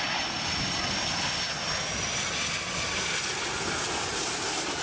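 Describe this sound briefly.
Icelandair Boeing 757-200 passing low overhead on final approach, its Rolls-Royce RB211 turbofans giving a loud jet rush with high whining tones that slowly glide in pitch.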